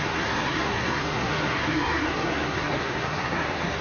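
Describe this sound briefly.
Mobile flash butt rail welding plant's power unit running, a steady machine drone with a constant hum.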